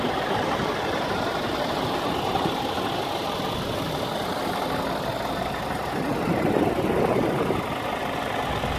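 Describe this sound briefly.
Scania R490 tractor unit's 13-litre inline-six diesel idling steadily.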